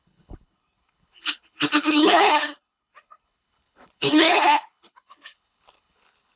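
Goat bleating twice, each call just under a second long, about two seconds apart.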